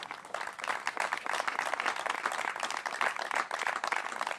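Crowd applauding, a dense run of hand claps that swells about half a second in and then holds steady.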